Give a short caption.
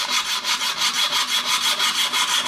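Hacksaw blade cutting through a metal toilet closet bolt above its nut.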